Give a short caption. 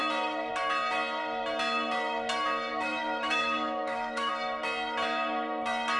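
Full peal of several church bells swinging in a wooden bell frame, heard close up in the belfry: overlapping strokes at a steady pace, each ringing on over the next.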